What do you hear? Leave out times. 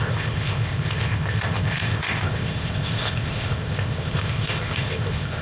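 A sheet of thin printer paper folded and creased by hand into an origami frog.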